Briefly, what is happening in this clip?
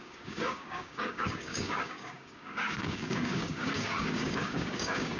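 Golden retriever doing tight-circle zoomies on a quilted bedspread.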